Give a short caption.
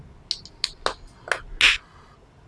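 Small plastic model kit parts being handled and snapped together.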